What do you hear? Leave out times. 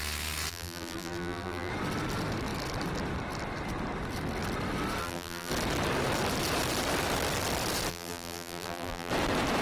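Honda motorcycle engine running under way with wind rushing over the microphone.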